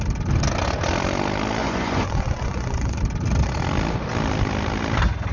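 Tractor engine sound running, its pitch rising and falling a few times, then breaking into a slow, regular chug near the end. It is an engine recording played over toy tractors, which have no engines of their own.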